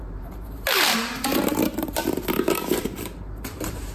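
Corrugated plastic pop tube being pulled and stretched, starting suddenly about a second in with a falling sweep, then a run of quick rasping, zipping pops from its ridges that lasts until just before the end.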